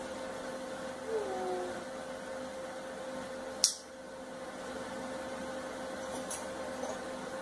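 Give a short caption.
Steady electrical hum of a quiet room.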